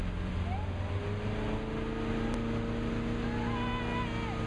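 Motorboat engine running under load as it pulls a water skier up out of the water, with rushing water from the spray and wake. A brief wavering high tone sounds near the end.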